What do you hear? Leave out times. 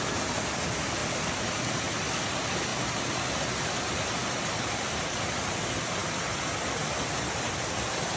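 Creek water rushing and splashing over rocks in a small cascade, heard close up as a loud, steady rush.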